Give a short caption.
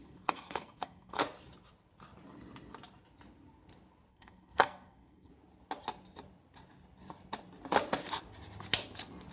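Hands handling a Canon EOS 250D camera kit and its packaging: quiet, scattered clicks, taps and rustles.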